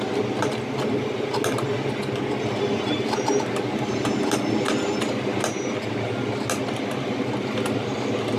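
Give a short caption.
Irregular clicks and light knocks from small objects being handled on a desk, over a steady low hum.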